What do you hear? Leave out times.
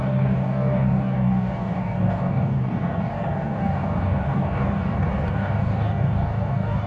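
Yamaha Tricity 300 three-wheeled scooter's single-cylinder engine running at low road speed, heard from the rider's position.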